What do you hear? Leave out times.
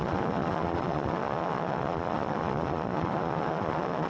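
Phoenix bass boat's outboard engine held at high speed, about 77 mph, running as a steady drone under a constant rush of wind and water.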